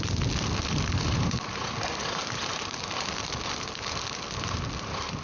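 Dry grass burning as it is lit from a drip torch: a low rush of flame with many sharp crackles. A bit under two seconds in, this drops suddenly to a quieter, steady noise that still has scattered clicks.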